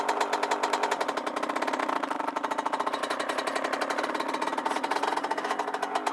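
Dirt bike engine idling steadily with a rapid, even beat.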